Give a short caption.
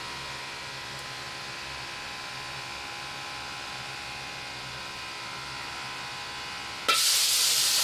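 Wok cooking over a high gas flame under a steady kitchen hum.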